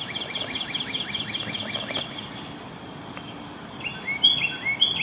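Wild birds singing: a quick, even run of two-part chirps, about five a second, through the first half, then a few louder, clear notes stepping between two pitches near the end.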